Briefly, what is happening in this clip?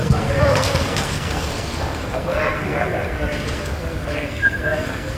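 Horse's hoofbeats on soft arena dirt during a reining run, with faint voices in the background.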